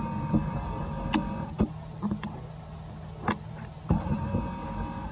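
Twigs and branches clicking and snapping as monkeys climb through a tree: about eight sharp, irregular snaps over a faint steady hum.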